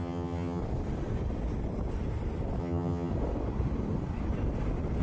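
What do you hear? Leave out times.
Passenger train running at speed, heard from an open carriage window.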